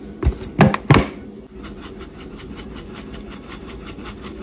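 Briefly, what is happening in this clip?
Dried parsley shaken out of a spice jar onto a bowl of seasoned mince.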